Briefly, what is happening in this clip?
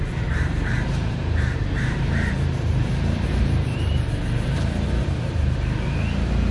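Steady low rumble with short animal calls over it.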